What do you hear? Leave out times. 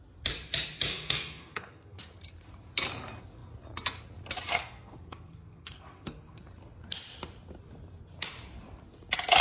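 Farrier's rasp filing a horse's hoof in several bursts of quick scraping strokes, with occasional sharp knocks between the bursts.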